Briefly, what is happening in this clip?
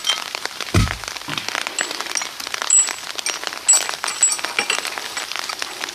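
Metal weight plates clinking and knocking as they are handled.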